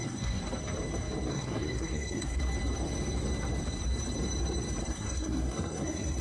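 Two-foot-gauge electric box motor car, driven by AC traction motors, rolling slowly past on its trucks: a steady low rumble of steel wheels on the rails, with a thin steady high whine over it.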